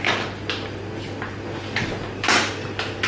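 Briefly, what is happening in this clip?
Crinkling of a plastic Haribo Favoritos candy bag as it is torn open and handled.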